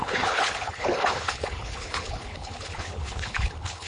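Stream water running over rocks, with scattered short clicks and knocks.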